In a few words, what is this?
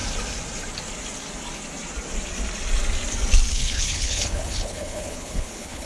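pouring water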